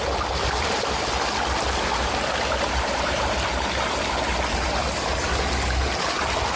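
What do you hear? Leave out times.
Steady, even background hiss.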